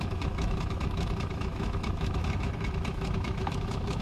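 Small 15 hp outboard motor running steadily at low trolling speed.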